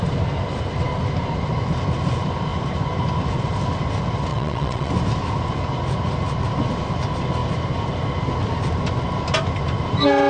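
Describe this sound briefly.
Steady low rumble of a diesel locomotive running along the line.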